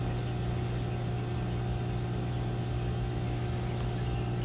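Aquarium air pump and bubbling air stone running: a steady low hum under a soft, even hiss of water.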